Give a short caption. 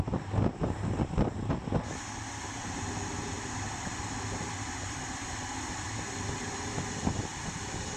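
Road bike descending at speed: wind buffets the microphone.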